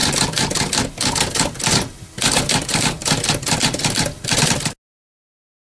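Typewriter keys clacking in a fast run, with a brief pause about halfway through, stopping abruptly a little over four and a half seconds in.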